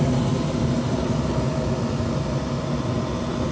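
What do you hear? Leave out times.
80% gas furnace running with its burners lit: a steady rush of burner flame mixed with a fan hum.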